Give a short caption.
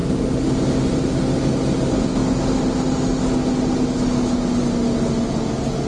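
Mercedes-Benz Citaro G articulated city bus heard from inside, its engine running as the bus drives, with the engine tone shifting in pitch along the way.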